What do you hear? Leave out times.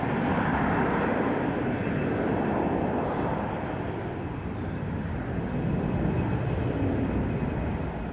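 An Airbus A321-211's CFM56 turbofan engines run at low thrust with a steady rush.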